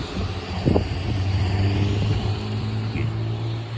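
A motor vehicle's engine running steadily as a low hum, with a few short thumps, one at the start, one about a second in and one at the end.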